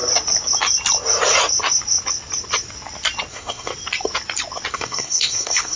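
Close-up hand-eating sounds: wet mouth clicks, smacking and chewing of rice with dal, with fingers squishing through the rice now and then. Behind it, a steady, high, pulsing chirr of insects such as crickets.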